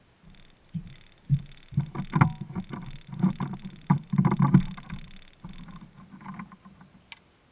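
Irregular knocks and thumps on the deck of a fiberglass bass boat for several seconds, as a landed bass is handled and let go over the side.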